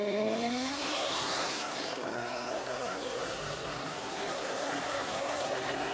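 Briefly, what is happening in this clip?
A tuned BMW 135i's turbocharged straight-six accelerating hard at full throttle, heard from inside the cabin. The engine pitch climbs through each gear and drops at several quick upshifts, over loud wind and road noise.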